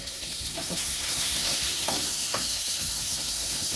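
Sliced carrot, spring onion and capsicum sizzling steadily in butter in a nonstick pan, stirred with a wooden spatula that scrapes the pan now and then.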